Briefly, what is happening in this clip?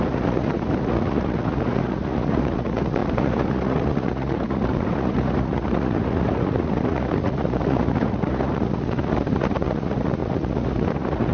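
Steady rush of wind buffeting the microphone of an onboard camera on a radio-control model aircraft in flight.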